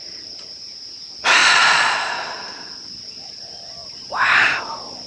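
A woman sighing: a long breath out about one and a half seconds in that fades away over a second, then a shorter, softer puff of breath through pursed lips near the end.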